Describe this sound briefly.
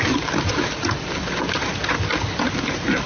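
A puppy's front paws digging in dry, stony dirt: faint, quick, irregular scrapes with soil and small pebbles pattering.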